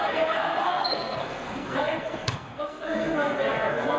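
Crowd voices and chatter in a gymnasium, with one basketball bounce on the hardwood floor about halfway through. A brief high squeak comes about a second in.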